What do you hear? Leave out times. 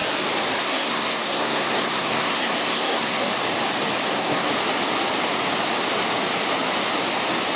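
Waterfall pouring over rock into a pool: a loud, steady rush of falling water.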